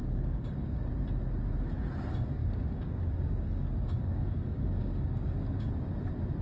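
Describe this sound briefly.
Steady low rumble of a car driving along at an even speed: tyre and engine noise with no rise or fall.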